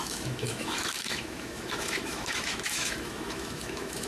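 Close-up eating sounds of a person chewing french fries and licking her fingers: a few short, sharp smacking and crunching sounds, the strongest about a second in and two more near the three-second mark.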